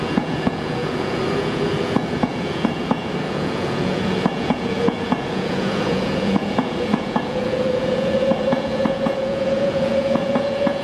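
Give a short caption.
Class 390 Pendolino electric multiple unit pulling away and gathering speed: a steady rumble with a whine that slowly rises in pitch.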